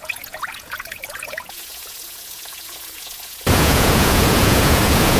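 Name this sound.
stream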